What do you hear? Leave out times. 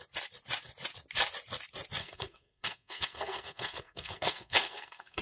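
Foil and plastic wrapping of an old lithium-ion battery crinkling and tearing as it is peeled apart by hand, in irregular bursts with short pauses.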